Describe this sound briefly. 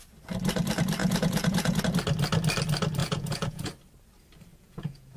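Industrial sewing machine top-stitching denim in two short runs of rapid, even stitching.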